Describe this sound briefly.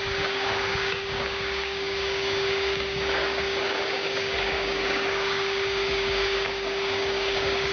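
Numatic Henry vacuum cleaner running steadily: a constant motor whine over the rush of air drawn through its hose.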